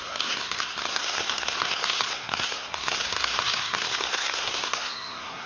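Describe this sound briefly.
Ground fountain firework spraying sparks.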